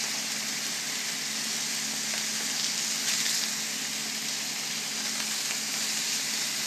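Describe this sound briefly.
Skin-on sockeye salmon fillets sizzling steadily in a hot frying pan, with a steady low hum underneath.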